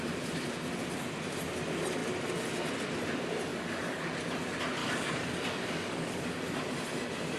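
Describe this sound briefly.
Empty intermodal well cars of a freight train rolling past steadily, their wheels on the rails making a continuous rolling noise with occasional clicks.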